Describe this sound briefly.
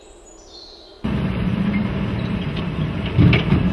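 Two-stroke chainsaw running at full revs as it cuts through a log.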